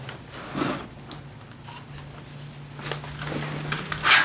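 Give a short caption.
Irregular sharp clicks and knocks from a G&G CM16 Raider gas blowback airsoft rifle being handled, its plastic body and parts knocking and clicking in the hands.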